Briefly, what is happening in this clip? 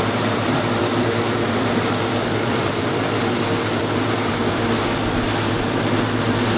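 Allis-Chalmers 190XT tractor engine running steadily under load while its Gehl 750 forage harvester chops corn silage and blows it into the wagon: a continuous engine drone under a broad rushing noise. The sound holds steady as the outfit passes.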